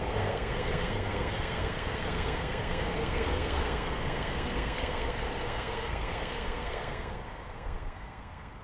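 Steady rushing rumble of a passing vehicle, easing off near the end.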